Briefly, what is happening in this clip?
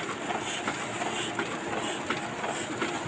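Heidelberg two-colour offset printing press running.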